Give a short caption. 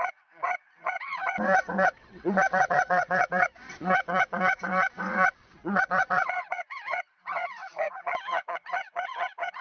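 Snow geese calling.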